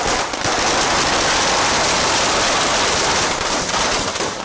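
Firecrackers packed inside a burning Dussehra effigy going off in a dense, continuous crackle of rapid bangs, very loud, easing slightly near the end.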